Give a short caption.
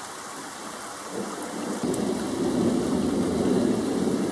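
Steady rain hissing.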